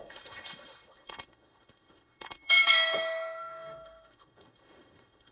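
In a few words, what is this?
metal object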